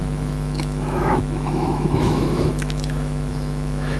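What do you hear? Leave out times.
Steady electrical mains hum.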